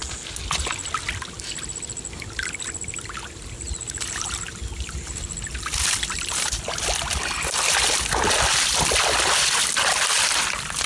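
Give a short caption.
Water sloshing and streaming as a mesh keepnet full of fish is lifted out of shallow lake water.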